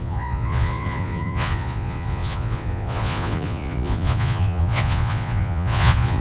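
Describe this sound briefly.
A rooster crowing faintly several times, over crunching footsteps and rustling in dry leaf litter.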